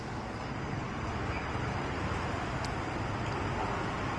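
Steady street traffic noise, a constant hum of passing engines, with a couple of light clicks.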